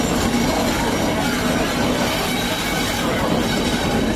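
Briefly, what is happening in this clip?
Class 73 electro-diesel locomotives rolling slowly round a tight curve, their wheels squealing in steady high tones over the rumble of the running gear.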